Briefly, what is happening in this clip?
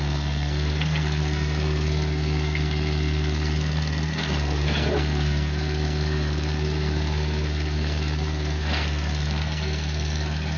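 Kobelco mini excavator's diesel engine running steadily as it works.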